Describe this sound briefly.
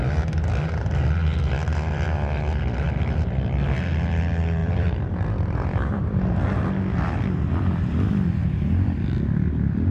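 Racing quad ATV engines buzzing as several quads lap a dirt motocross track, the pitch rising and falling as riders throttle up and back off.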